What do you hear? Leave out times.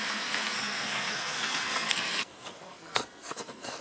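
Model tram running on a model railway layout: a steady hissing whir from its motor and wheels on the rails.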